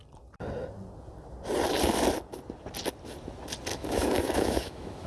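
Slurping noodles from a cup ramen: two short, loud sucking slurps about two seconds apart.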